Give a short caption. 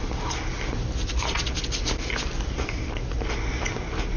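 Close-miked mouth sounds of a person eating soft purple candy: a steady run of bites, chewing and wet mouth clicks.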